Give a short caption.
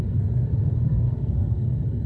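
Steady drone of a twin-turboprop airliner's engines and propellers at climb power, heard from inside the passenger cabin just after takeoff. It is a loud, even, low rumble.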